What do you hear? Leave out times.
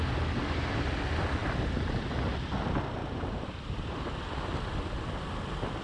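Small motorcycle engine running as the bike rides and slows in traffic, with wind buffeting the microphone.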